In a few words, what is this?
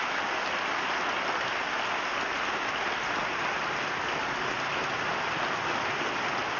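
crowd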